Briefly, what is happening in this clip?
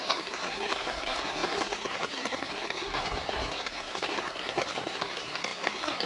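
Heavy rain drumming on a tent's fabric, a dense steady patter of countless drops.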